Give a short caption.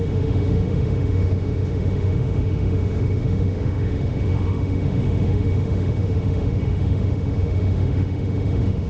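Embraer 190 cabin noise during the climb after takeoff: the General Electric CF34 turbofans and the airflow make a steady low rumble with a constant hum over it.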